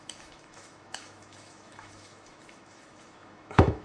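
Chopsticks mixing sticky jjajangmyeon noodles in black bean sauce in a bowl: faint wet squishing and scattered small clicks. Near the end comes one loud knock, as the bowl is set down on the table.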